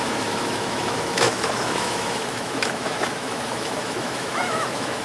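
Steady waterfront noise: a rushing sound of water and air under a faint steady hum. A few sharp clicks come through it, and a brief wavering chirp is heard about four and a half seconds in.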